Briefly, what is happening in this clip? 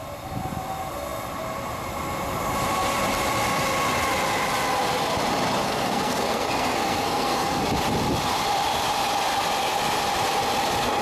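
EF210 electric freight locomotive and its container wagons passing through at speed.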